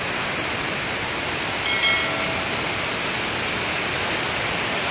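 Steady rushing of a river in flood, muddy floodwater tumbling over rocks at a waterfall. A short faint tone sounds about two seconds in.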